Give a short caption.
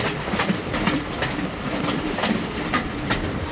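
A passenger coach running along the track, heard from inside its guard's compartment: a steady low rumble of wheels on rail with frequent sharp clicks and rattles.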